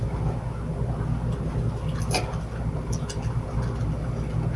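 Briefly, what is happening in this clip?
Steady low room hum and rumble with a few short, scattered clicks.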